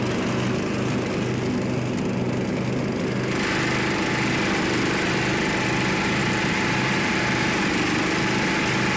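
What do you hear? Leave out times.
Murray lawn mower engine running steadily while bagging leaves.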